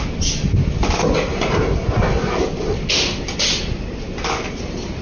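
Boiled rice being scooped with a plate and tipped into a metal cooking pot: soft scrapes and rustles, then a loud clatter of metal cookware ringing about four and a half seconds in.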